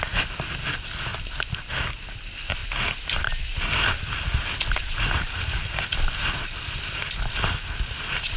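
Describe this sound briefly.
Skis scraping and hissing over snow.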